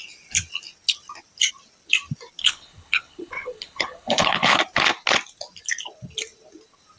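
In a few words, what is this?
pouring liquid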